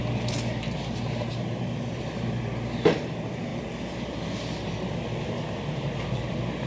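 Steady rumble and rattle of a wire shopping cart rolling over a hard store floor, with a single sharp clack about three seconds in.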